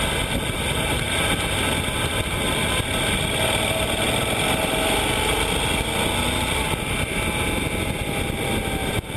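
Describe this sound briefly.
Yamaha XT1200Z Super Ténéré's parallel-twin engine running while riding, under heavy wind rush on the camera microphone. The engine pitch rises and falls with the throttle through the bends.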